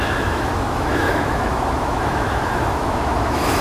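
Light wind on the microphone: a steady low rumble with no distinct event, and a brief click near the end.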